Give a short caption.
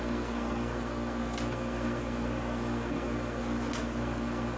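Steady machine hum, like a ventilation fan or air conditioner running.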